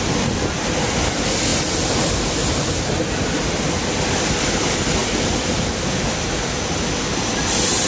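SEPTA Regional Rail Silverliner IV electric train running past the platform in an underground station: a steady, loud rumble of wheels on rail. A brief high hiss sounds about seven and a half seconds in.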